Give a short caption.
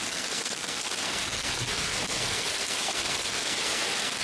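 Heavy rain falling on the sea surface: a steady, even hiss of countless drops striking the water.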